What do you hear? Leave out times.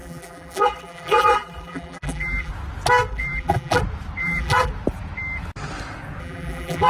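Car horns of several different cars being tapped in turn: short honks, singly and in quick doubles and triples, about twenty in all, each cut off sharply, over a low background rumble.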